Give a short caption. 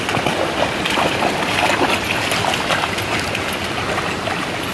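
A puppy splashing and sloshing through shallow water as it wades and paws, giving irregular splashes over a steady watery hiss.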